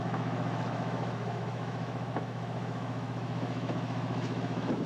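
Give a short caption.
Boat engine running at a steady low drone, with a few faint knocks.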